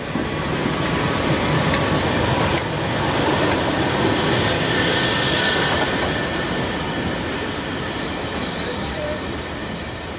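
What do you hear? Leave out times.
British Rail Class 31 diesel locomotive D5600 passing slowly at close range.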